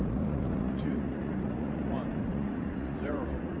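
Space Shuttle Atlantis's three liquid-fuel main engines firing at ignition on the launch pad: a dense, steady roar with a single sharp crack about a second in.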